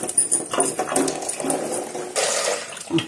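Tap water running into a stainless-steel sink and splashing off hands and a steel bowl of cut jackfruit pieces being rinsed, in uneven splashy surges.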